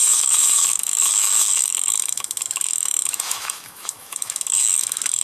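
Fishing reel clicking in quick runs as a hooked fish is played on a carp rod, over a steady high-pitched hiss.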